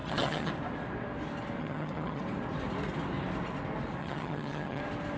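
Cabin noise of a Scania NewOmnicity city bus: a steady engine drone with a few held low tones, and a short rattle about half a second in.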